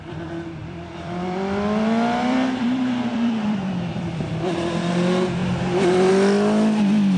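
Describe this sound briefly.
A small sports car's engine revving up and down again and again as it weaves through a cone slalom.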